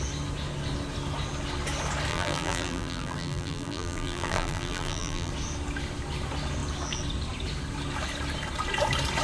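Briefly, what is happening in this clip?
Small lake waves lapping and splashing against the shore in soft, irregular swells, with faint high bird chirps and a low steady hum underneath.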